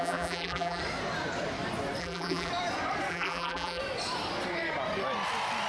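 A basketball dribbled on a hardwood gym floor, under steady chatter from a crowd of spectators.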